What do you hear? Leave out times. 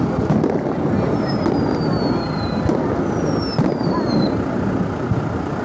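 Aerial fireworks display: about a dozen sharp bangs of shells bursting at irregular intervals.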